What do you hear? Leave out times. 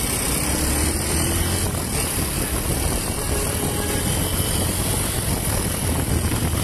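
Honda TMX 125's single-cylinder four-stroke engine running steadily under way in traffic, mixed with wind rushing over the handlebar microphone.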